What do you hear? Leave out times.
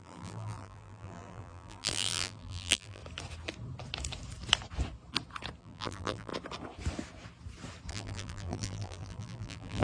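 Close-up clicks, taps and light scraping from skincare tools and products being handled, in quick runs.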